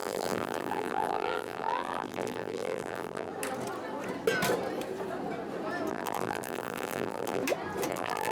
Cantine, fontaine, collège de Saint-Estève, Pyrénées-Orientales, France - Cantine, remplissage de pichets à la fontaine
Preneur de son : Etienne